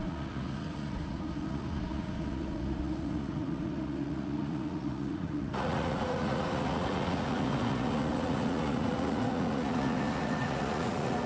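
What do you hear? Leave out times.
John Deere 9800i self-propelled forage harvester, with its Liebherr V12 engine, harvesting maize alongside tractors pulling silage wagons: heavy engines and machinery running steadily, with the engine tones changing suddenly several times.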